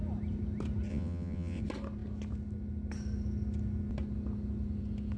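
Tennis balls being struck by rackets and bouncing on a hard court: sharp pops about a second apart, the loudest about one and a half seconds in, over a steady low hum.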